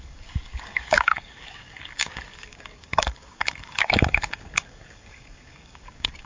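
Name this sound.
water splashing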